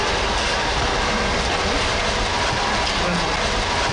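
A steady background rumble and hiss with faint murmured voices.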